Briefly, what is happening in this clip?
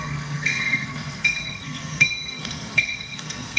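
Toy LEGO trains running on plastic track.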